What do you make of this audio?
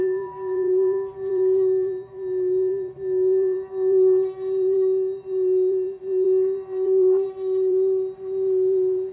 Sound effects > Objects / House appliances
tibetan bowl / cuenco tibetano
cuenco tibetano, grabado con rode nt5 y sounddevices mixpre6 ------------------------------------------------------------------------------------------------------------- tibetan bowl, recorded with rode nt5 and sounddevices mixpre6
cuenco-tibetano, tibetan, cuenco, meditation, frecuencias, drone, tibetan-bowl, bowl